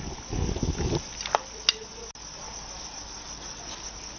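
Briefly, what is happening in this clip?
Crickets chirring steadily. Over it, a ladle works in a large metal cooking pot.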